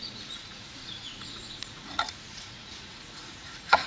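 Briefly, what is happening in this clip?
Food preparation: irregular knocks and short scrapes of kitchen utensils, with small birds chirping in the background.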